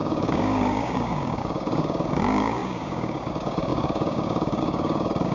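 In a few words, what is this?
dirt bike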